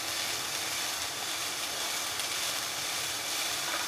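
Chopped onion and cabbage sizzling in hot oil in a frying pan while a spatula stirs them and scrapes across the pan: a steady hiss with the rubbing scrape of the stirring.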